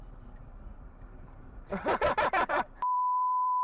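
Low steady car-cabin rumble, then about two seconds in a voice speaking loudly for under a second. About three seconds in all other sound drops out under a steady pure beep: a censor bleep covering swearing.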